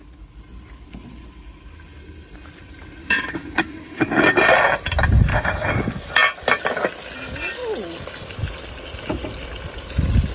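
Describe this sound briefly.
Chicken pieces frying and sizzling in a large metal pot, with a metal spoon stirring and scraping against the pot and a few bursts of metal clatter.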